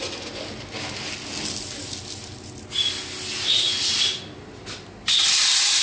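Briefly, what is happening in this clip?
Sunflower seeds poured into the stainless steel hopper of a screw oil press, a rattling, rushing hiss in several pours.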